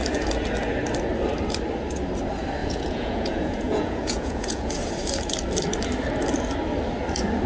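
Paper sugar sachet being torn open and crinkled over a coffee mug, with small scattered clicks and taps and one sharper tap about six and a half seconds in, over the steady hum and murmur of a café.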